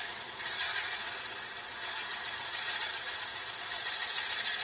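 Wood lathe running steadily, spinning a red cedar vase blank that rides in a steady rest's rollers, with no tool cutting.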